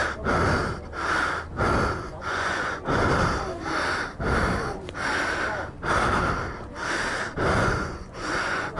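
A person breathing heavily and panting close to the microphone. Loud rushes of air come about once a second, with softer breaths between them.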